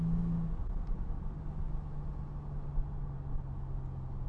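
Toyota 4Runner's 4.0-litre V6 with a Borla S-Type stainless cat-back exhaust, heard from inside the cabin while driving in second gear. The exhaust note is strongest in the first second, then holds a steady drone whose pitch sinks slowly as the revs come down.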